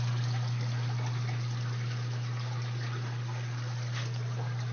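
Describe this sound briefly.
Water splashing and trickling through an aquarium's overflow box and drain plumbing, over a steady low hum from the return pumps.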